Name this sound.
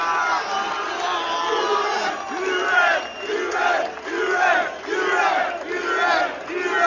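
crowd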